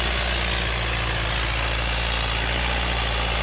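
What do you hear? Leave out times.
Sonalika DI-750 III tractor's diesel engine running steadily under load as it pulls two harrows through the soil, a low, even engine note with no change in pace.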